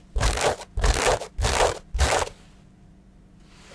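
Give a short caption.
Super heavyweight selvedge denim with a twisted black-and-white grandrelle yarn weft scratched by hand.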